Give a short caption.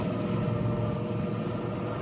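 Go-kart's small gas engine running steadily, heard from on board, its pitch drifting gently up and down with the throttle through the turns.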